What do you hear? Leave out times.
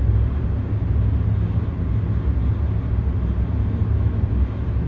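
Steady low background rumble with a faint hiss.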